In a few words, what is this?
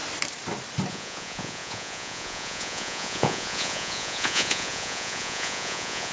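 beehive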